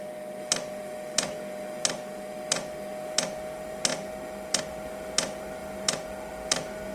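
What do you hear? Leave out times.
Vevor 5 kW diesel heater starting up.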